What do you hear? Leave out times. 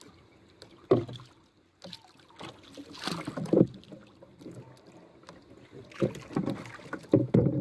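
Small waves lapping and slapping against the hull and bamboo outrigger of a small boat, in irregular splashes and knocks.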